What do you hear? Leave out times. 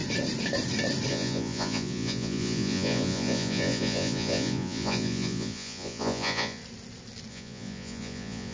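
Steel ladle scraping and tossing fried rice in a hot carbon-steel wok, with oil sizzling.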